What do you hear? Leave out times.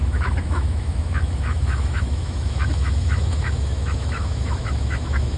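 Ducklings peeping, many short high calls in quick, irregular succession, over a steady low rumble.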